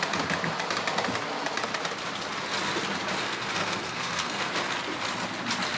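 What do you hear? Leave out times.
Model train running on the layout track: a steady rolling rumble of small wheels on rail with a faint motor hum.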